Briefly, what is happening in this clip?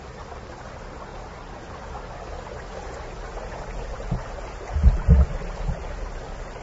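Creek water running steadily over rocks and a jam of branches in a small cascade: a faint, even rush.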